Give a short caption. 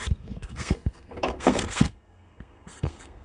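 Handling noise: a few sharp clicks and knocks.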